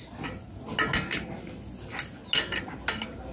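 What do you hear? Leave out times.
Spanner clinking and clicking against the steel nuts and bolts that clamp an electric motor's flange to a gearbox, as they are tightened by hand: many sharp, irregular metal clicks.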